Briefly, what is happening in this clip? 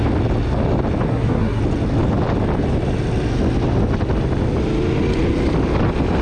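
Yamaha Ténéré 700's parallel-twin engine running steadily while riding, mixed with wind noise buffeting the microphone.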